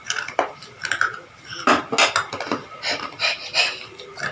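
Irregular clicks and knocks of tableware during a meal: plates, a glass and cutlery being handled and set against a table, with two louder knocks a little past the middle.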